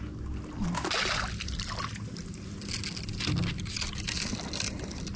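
Water sloshing and splashing around a small fishing skiff, with wind on the microphone and a steady low hum underneath. The splashes come in irregular bursts about half a second in and again a few seconds later.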